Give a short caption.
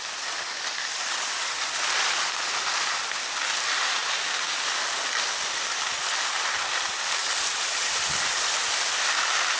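Skis sliding over hard-packed groomed snow: a steady scraping hiss that swells and fades a little as the skis turn.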